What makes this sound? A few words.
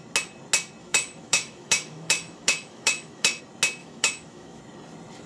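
hammer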